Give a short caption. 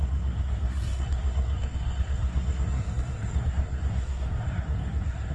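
Diesel-electric freight locomotives, among them the EMD SD70ACe UP 1995, passing with a deep steady engine rumble.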